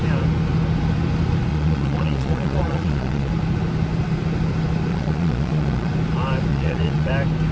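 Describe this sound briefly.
A vehicle being driven, heard from inside the cabin: a steady low drone of engine and road noise that holds even throughout.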